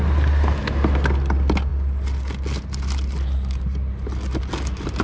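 Rummaging through food packets and plastic bags in a storage compartment: crinkling, rustling and small knocks, over a steady low rumble.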